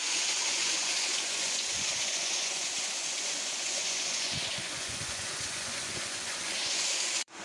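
Steady rush of flowing stream water. It breaks off abruptly for a moment near the end, then resumes.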